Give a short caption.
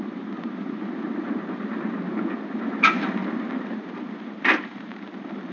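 Steady rumble of a moving passenger train.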